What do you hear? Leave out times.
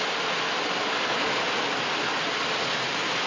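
Freight train of open coal wagons rolling past.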